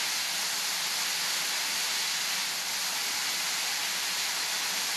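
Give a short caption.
Packing-tape rewinding machine running steadily, with film feeding off the big roll onto rows of tape rolls on three shafts.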